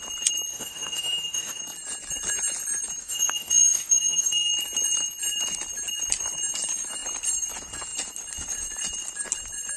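Livestock moving about close by: irregular hoof clicks and knocks, over a steady high-pitched tone.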